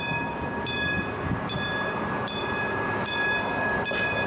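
Talbot railcar T44 approaching and rolling past, while a high-pitched ringing tone repeats evenly about every 0.8 s, each ring lasting a little over half a second.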